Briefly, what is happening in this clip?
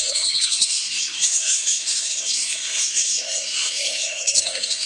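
Many small cage birds, zebra finches and budgerigars, chirping and chattering without a break.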